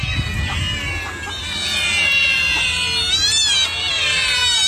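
A group of cats and kittens meowing all at once, many high cries overlapping, growing louder about two seconds in.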